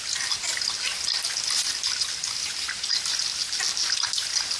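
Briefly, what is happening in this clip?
Nine-day-old puppies suckling, a faint run of irregular wet clicks and smacks.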